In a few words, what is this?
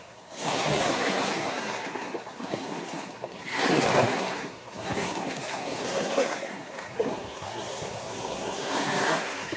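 sea waves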